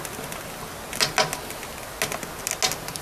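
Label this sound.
wood fire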